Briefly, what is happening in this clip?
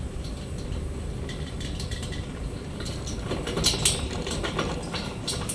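Camera dolly rolling along its track: a steady low rumble with scattered clicks and knocks.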